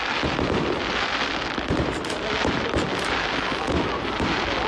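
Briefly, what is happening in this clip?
Aerial fireworks display.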